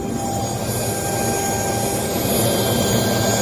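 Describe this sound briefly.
Waste-oil heater running, its small air blower forcing air into the burners with a steady, loud rushing noise and a low hum.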